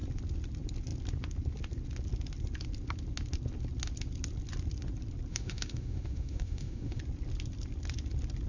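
Wood campfire crackling: irregular sharp pops and snaps, several a second, over a steady low rumble.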